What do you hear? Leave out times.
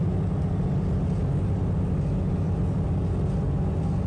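Steady low rumble of a moving city bus heard from inside the cabin: engine and road noise with a steady hum running over it.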